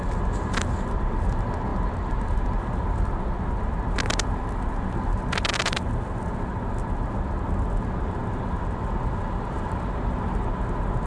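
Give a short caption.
A car driving on the road: a steady low rumble of engine and tyres.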